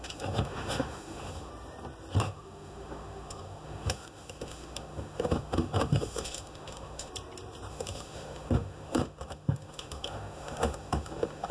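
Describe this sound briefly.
Sole being cut and pried off a Red Wing Iron Ranger leather work boot: irregular scraping and ripping with sharp clicks of the hand tool against the boot, a few louder tearing pulls among quieter working noises.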